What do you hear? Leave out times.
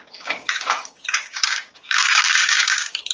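Small cardboard blind box being opened by hand: flaps scraping and paper crinkling and rustling in many short, irregular bursts.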